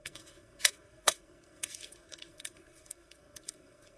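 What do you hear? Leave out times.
Scattered light clicks and clinks of small hard objects being handled.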